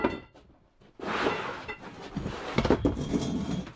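A folding camp cot being unfolded: its metal frame parts clink against each other with a short ringing, and its fabric rustles. A burst of clinks comes at the start and a few more about two and a half seconds in.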